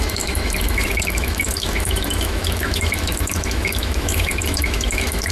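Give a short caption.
Thin streams of water from a homemade Kelvin water dropper falling and dripping into open tin cans: a continual, irregular patter of small drips with a few louder ticks.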